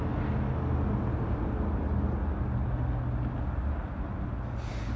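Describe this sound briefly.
Utah Railway GP38-3 diesel locomotive rumbling low and steady as it approaches.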